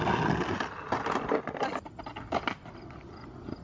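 Skateboard wheels rolling over rough concrete on a sloped bank, loudest in the first second. A few sharp clicks and knocks of the board come between about one and two and a half seconds in, then the rolling goes on more quietly.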